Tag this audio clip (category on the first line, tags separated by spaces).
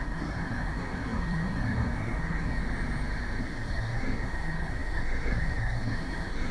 Soundscapes > Nature
phenological-recording nature sound-installation